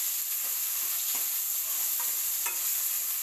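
Chopped ridge gourd, onion and tomato sizzling in hot oil in a steel pan, stirred with a metal spoon that gives a few light scrapes against the pan.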